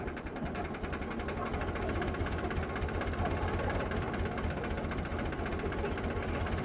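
Massey Ferguson tractor's diesel engine running with a steady, rapid beat.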